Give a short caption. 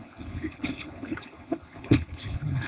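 Potatoes and spinach tipped from a glass dish into a pot of boiling broth: watery splashes and plops.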